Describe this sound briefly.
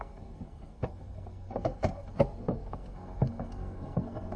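Plastic wheel-arch liner being handled and pushed back into place behind the tyre: a run of clicks and knocks.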